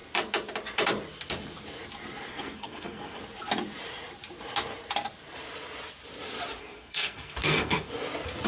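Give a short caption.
Screwdriver work on an AO Smith tankless water heater's sheet-metal casing: scattered small metal clicks, taps and scrapes as screws come out and a part is lifted out.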